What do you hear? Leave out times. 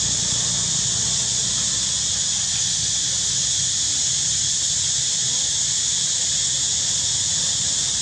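Steady, high-pitched drone of an insect chorus, over a low rumble.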